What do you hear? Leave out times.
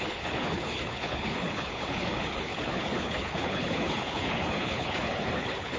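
A level-crossing warning bell rings with a steady tone while an EF210 electric locomotive-hauled container freight train comes near.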